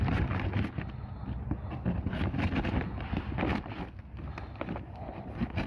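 A bag of corn-cob barbecue fuel being ripped open by hand, its string closure tearing out while the bag crackles and rustles with many sharp, irregular snaps.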